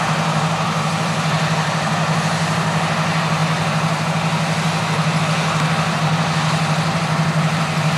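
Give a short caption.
Claas Lexion 460 combine harvester running steadily while cutting and threshing wheat: a constant engine hum under the broad noise of the working machinery, growing gradually louder.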